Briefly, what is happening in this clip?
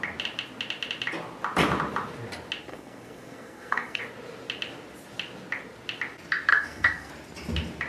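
Smartphone keyboard clicks as a text message is typed: quick, irregular runs of short ticks.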